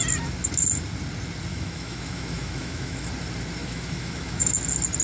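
Light rustling over a steady low rumble, with short crackly flurries in the first second and again near the end as a cat pounces on a feather wand toy above a fleece blanket.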